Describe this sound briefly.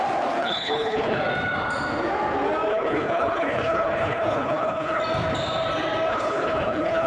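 A basketball being dribbled on a hardwood gym court, with players and spectators shouting and calling out over a steady crowd din in the echoing hall.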